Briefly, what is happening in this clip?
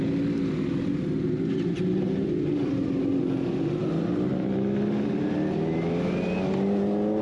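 Kawasaki Z900 motorcycles fitted with full exhaust systems, riding hard on the road. Their engine note climbs and drops repeatedly as they accelerate through the gears, over a steady rush of wind.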